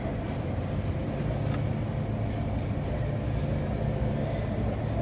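Steady low droning hum of a supermarket's open refrigerated meat case, with a few faint clicks.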